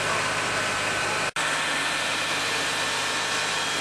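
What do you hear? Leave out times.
Fire truck engines running steadily: a constant low hum under a dense rushing noise, with two very brief dropouts.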